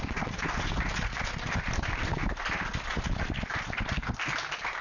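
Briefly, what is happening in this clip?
Audience applauding, a dense, even clatter of many hands clapping.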